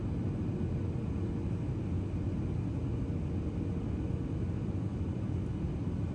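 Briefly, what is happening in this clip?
Steady cabin noise inside a Boeing 737 MAX 8 airliner in flight: an even low rumble of airflow and its CFM LEAP-1B engines, with a faint steady hum underneath.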